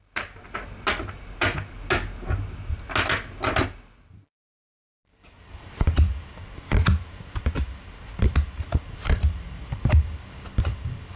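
Poker chips clicking against each other in irregular runs of sharp clicks, with a pause of about a second and a half partway through.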